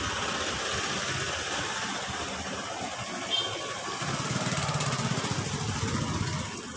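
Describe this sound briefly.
A vehicle engine running.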